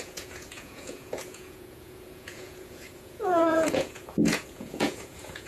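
A kitten meows once, a short cry that starts high and drops in pitch, about three seconds in. It is followed by three sharp knocks and thumps as the kittens tussle on the carpet mat.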